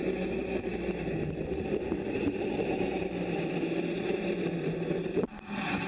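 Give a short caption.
A steady mechanical hum heard underwater.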